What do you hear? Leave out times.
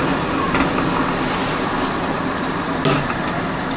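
Pot of chicken, fried onions and freshly added water heating on the stove.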